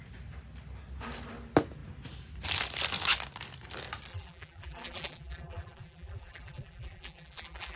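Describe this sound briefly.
Thin clear plastic bag crinkling and tearing in the hands as a small accessory is unwrapped, in short irregular bursts.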